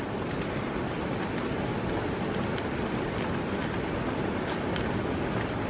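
Heavy, wind-driven rain pouring down in a steady rush, with a few faint ticks of single drops.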